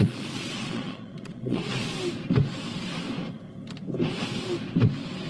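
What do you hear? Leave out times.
Car windscreen wipers pushing heavy snow off the windscreen, heard from inside the cabin.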